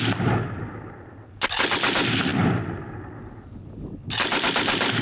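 Three bursts of automatic gunfire, each a quick string of several shots with a long echo trailing off after it. The bursts come at the start, about one and a half seconds in and about four seconds in, and the sound cuts off suddenly at the end.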